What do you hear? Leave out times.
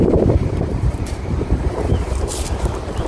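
Footsteps crunching on a shingle beach at irregular intervals, with wind buffeting the microphone.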